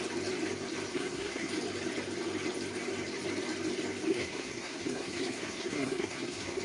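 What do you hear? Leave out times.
Aquarium water circulation running: a steady, even rush of moving water with a low hum underneath.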